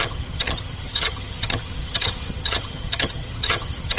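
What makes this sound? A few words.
clock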